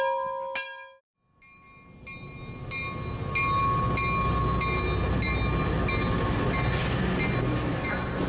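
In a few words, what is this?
light rail train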